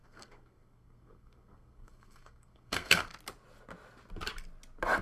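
A trading-card hobby box being handled and opened: after a quiet start, cardboard and wrapping rub, scrape and tear in a few short bursts from about two and a half seconds in.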